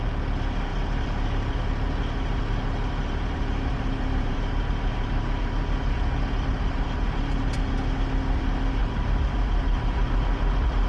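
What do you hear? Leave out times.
Heavy diesel engine of a Peterbilt car-carrier truck running steadily with a low rumble as the loaded rig pulls slowly forward.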